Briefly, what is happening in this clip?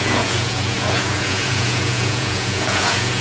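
Chicken pieces in gravy sizzling in a frying pan while a slotted metal spatula stirs and turns them, with a few sharp taps of the spatula against the pan. A steady low hum runs underneath.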